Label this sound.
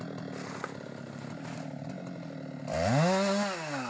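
chainsaw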